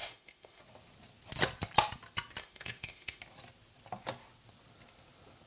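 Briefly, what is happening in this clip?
A Prusa i3 MK3 spring-steel print sheet flexed by hand to pop a silver PLA print and its supports loose.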